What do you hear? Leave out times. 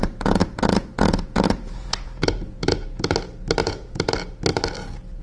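Long fingernails scratching and tapping fast on a wooden tabletop and a textured box.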